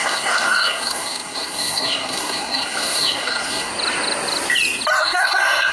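Small birds chirping over a fast, high pulsing call, about four pulses a second. About five seconds in, a rooster crows loudly.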